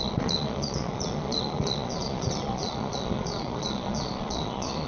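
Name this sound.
bird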